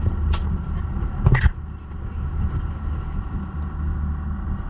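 An engine running steadily, with a couple of brief knocks about half a second and one and a half seconds in.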